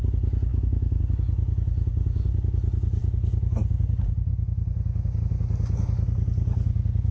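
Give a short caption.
Side-by-side UTV engine idling steadily and deeply, with a few light knocks and clatters over it.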